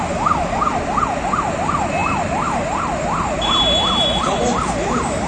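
Emergency vehicle siren in a fast yelp, its pitch rising and falling evenly about three times a second, over the low rumble of road traffic.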